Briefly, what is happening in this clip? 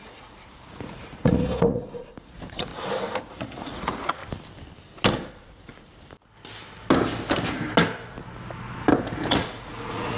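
Wooden handscrew clamps being loosened, pulled off a glued-up rocker and hung on a wall rack: an irregular run of sharp wooden knocks and clacks.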